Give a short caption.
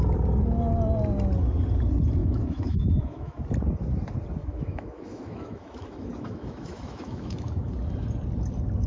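Outdoor lakeside ambience: wind rumbling on the microphone over lake water lapping against rocks.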